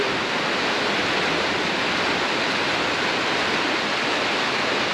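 Steady rain, an even hiss with no single drops or other sounds standing out.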